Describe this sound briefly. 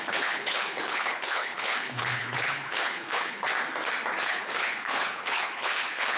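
Concert audience applauding.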